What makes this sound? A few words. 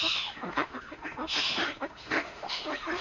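ducks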